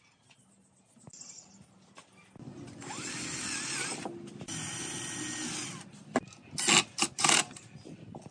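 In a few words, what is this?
power drill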